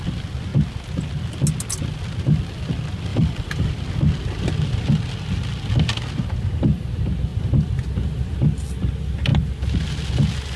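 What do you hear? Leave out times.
Heavy rain pouring down steadily.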